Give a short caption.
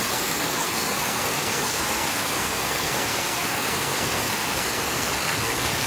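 Heavy rain falling in a steady downpour on metal roofs, trees and a wet paved yard.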